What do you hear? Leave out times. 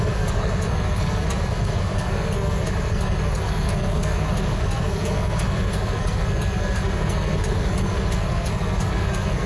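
Heavy diesel machinery running steadily: a Komptech Nemus 2700 diesel-hydraulic trommel screen working together with the excavator that loads its hopper, as one continuous low engine drone.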